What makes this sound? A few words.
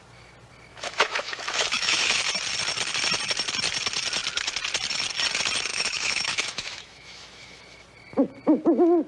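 owl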